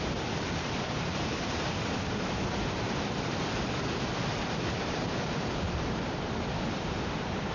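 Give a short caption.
Steady rush of ocean surf mixed with wind on the camera microphone.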